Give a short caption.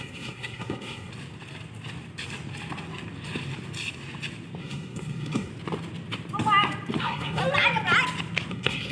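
Boys' voices calling out now and then during a football game. Many small taps and slaps of running feet and sandals on hard ground run through it, with the odd kick of the ball.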